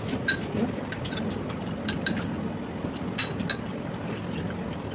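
Light clinks of cutlery against dishes at the table, a few scattered taps with the sharpest about three and a half seconds in.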